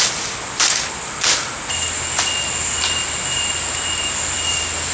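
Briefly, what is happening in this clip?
Forest insects calling steadily in high, unbroken buzzes. Sharp knocks cut across them.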